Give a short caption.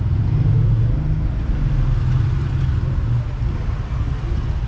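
City street noise: a steady low rumble of motor traffic.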